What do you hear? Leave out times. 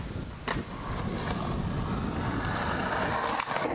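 Skateboard wheels rolling over rough concrete on a steep bank, a steady gritty noise.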